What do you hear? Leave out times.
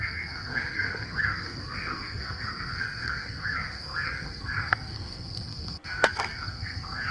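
Rural outdoor ambience.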